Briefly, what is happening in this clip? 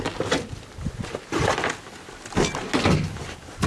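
Footsteps crunching and knocking over debris (boards, cardboard and paper) on an abandoned bus floor.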